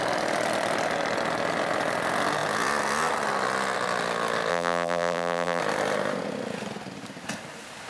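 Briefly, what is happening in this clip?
C Racing Hydro's two-stroke racing outboard running at speed.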